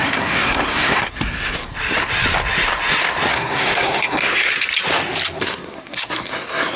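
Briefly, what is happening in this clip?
Mechanical clicking and whirring of a walking bipedal humanoid robot.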